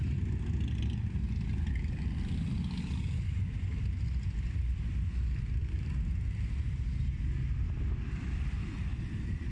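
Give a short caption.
A steady stream of motorcycles, many of them Harley-Davidson V-twin cruisers, rides past with a loud, continuous low engine rumble.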